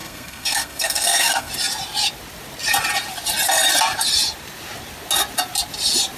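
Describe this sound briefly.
A hand rummages in a small stainless-steel camp pot, fishing out crawfish. Irregular clinks and scrapes sound against the metal, coming in short flurries with quiet gaps between.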